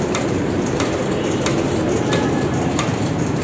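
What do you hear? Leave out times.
Workshop machinery running steadily.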